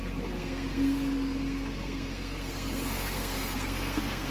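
JCB 3DX backhoe loader's diesel engine running steadily under load while the backhoe arm digs and swings a bucket of soil. It makes a continuous drone with a slight waver in pitch.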